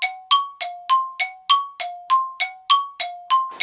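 A bright chime ringing in a quick, even run of about a dozen dings, alternating a lower and a higher note, then stopping just before the end.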